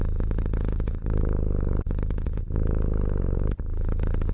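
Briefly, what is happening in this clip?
Domestic cat purring close up.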